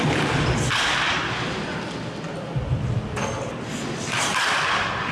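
Baseball bat hitting pitched balls, two sharp cracks about three and a half seconds apart, each echoing in a large indoor hall. Duller low thuds come in between.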